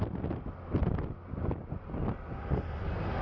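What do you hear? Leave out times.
A car driving along a road, heard from inside the cabin: a low road-and-engine rumble with wind buffeting the microphone in irregular thumps.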